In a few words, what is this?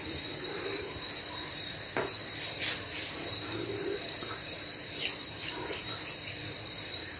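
room tone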